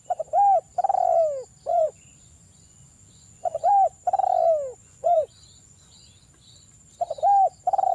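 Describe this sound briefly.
Spotted dove cooing.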